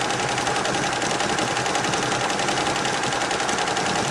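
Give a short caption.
Richpeace roll-to-roll embroidery machine stitching at speed: a rapid, even needle clatter with a steady whine underneath.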